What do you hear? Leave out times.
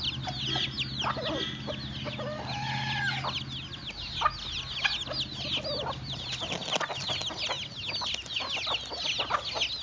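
Young chicks peeping without pause, many short, high, falling peeps overlapping, with occasional lower clucks among them.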